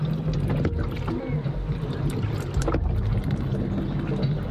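A steady low rumble inside the boat's hull, with a few sharp clicks and knocks as hands work the fuel filter housing.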